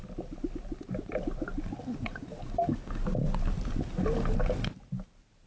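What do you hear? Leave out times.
Underwater clicking, crackling and muffled knocks as the spear shaft, line and struck fish jostle underwater, heard through a submerged camera.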